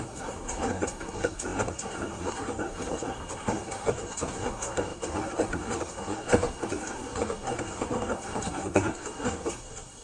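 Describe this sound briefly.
Front-loading washing machine on its wash cycle: the drum motor hums steadily while the drum tumbles laundry through soapy water, with irregular sloshing and soft knocks.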